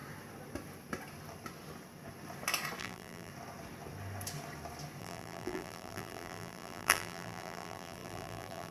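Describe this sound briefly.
Stainless steel cookware knocking and clinking, with a few light taps.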